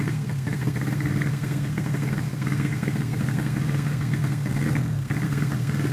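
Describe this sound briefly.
Honda Supra four-stroke single-cylinder engine, built for drag racing with Honda Sonic 150 valves and an open race carburettor, running on the stand.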